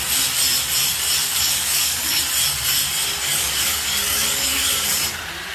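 Loud, steady, harsh metalworking noise from a tool working on the steel window grill, cutting off abruptly about five seconds in.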